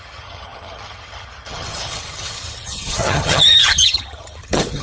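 A cobra firecracker's lit fuse hisses steadily, then it gives a loud burst of hissing and squealing as it shoots smoking across the water. About four and a half seconds in, one sharp, loud bang goes off and rings on.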